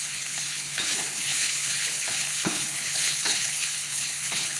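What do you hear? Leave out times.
Metal spatula stirring and scraping fried rice around a wok over a steady frying sizzle.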